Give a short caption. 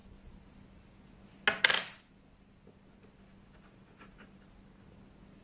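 Wooden jigsaw puzzle pieces clacking against each other and on a wooden tabletop as they are picked up and fitted together: a few sharp knocks spread through, some in quick pairs.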